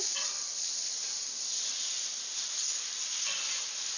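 Sliced chicken breast sizzling steadily on a hot steel flat-top griddle (Pit Boss gas griddle). A few brief scrapes of a metal spatula turning the strips stand out from the hiss.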